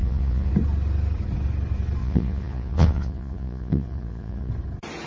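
Car heard from inside the cabin, driving along a flooded street: a steady low rumble of engine and road with several dull thumps. It cuts off suddenly about four and a half seconds in.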